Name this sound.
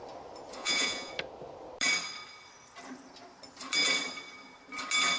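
crossing bell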